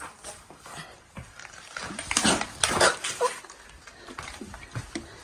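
A hiker scrambling through a narrow rock cleft: irregular scuffing and scraping of boots and pack against rock, loudest in a cluster about halfway through.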